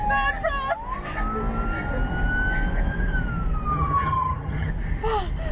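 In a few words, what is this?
police siren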